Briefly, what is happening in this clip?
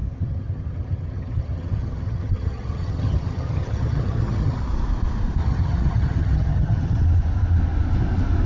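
Schindler Waggon Be 4/6 tram running along street track.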